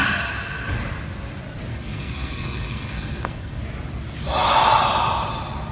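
Slow, deep breathing: three long breaths, drawn in and let out audibly.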